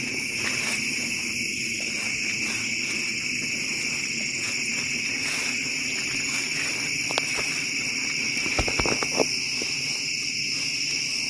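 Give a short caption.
Insect chorus: a steady high trilling.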